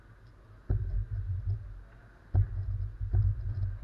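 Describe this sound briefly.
A magnetic X-Man Galaxy Sculpted megaminx being turned fast in a speedsolve: quick clacking plastic turns, with low knocks from hand and cube movement carried through the table.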